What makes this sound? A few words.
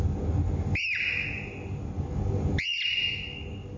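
cockatiel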